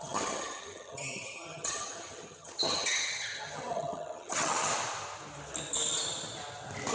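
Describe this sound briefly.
Badminton doubles rally: rackets striking the shuttlecock and players' feet landing on the court give a run of sharp hits and thuds, mixed with players' voices calling out.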